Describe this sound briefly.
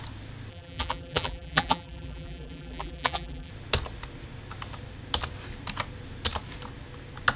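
Computer keyboard keystrokes: a dozen or so sharp key clicks at irregular intervals, some in quick pairs and threes, over a faint steady background hum.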